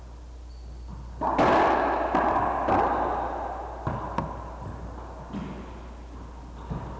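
A racquetball rally: the ball cracking off rackets and the court walls, several sharp hits with the loudest about a second in, each ringing out in the echo of the enclosed court.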